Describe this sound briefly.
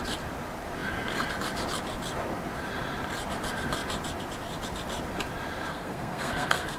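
Small fine hand file rasping across the edge of a crystal-press die in short bursts of quick strokes, deburring the sharp edge so it grabs the crystal less.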